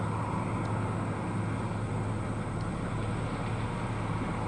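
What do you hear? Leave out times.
New Holland combine harvester running steadily as it cuts soybeans, with the tractor pulling a grain cart alongside: an even machinery drone over a steady low engine hum.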